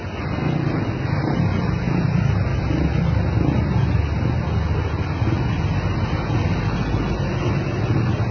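Steady street traffic: car and motorcycle engines running close by, a low rumble that fills in about half a second in.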